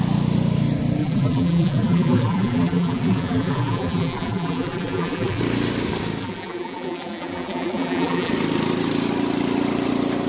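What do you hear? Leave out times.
Mighty Mac chipper-shredder's 7 hp Briggs & Stratton engine running hard on its rebuilt carburetor while the machine chews through leafy brush.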